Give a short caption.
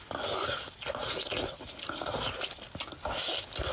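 A metal spoon scraping and clinking inside braised beef marrow bones while the marrow is dug out, with close-up sucking and eating of the marrow in between.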